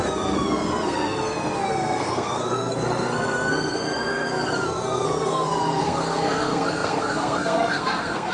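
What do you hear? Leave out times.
Vehicle siren.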